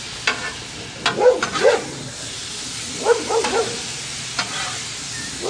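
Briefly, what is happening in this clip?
Steak and vegetables sizzling in butter on a hot flat-top griddle, with a steady hiss.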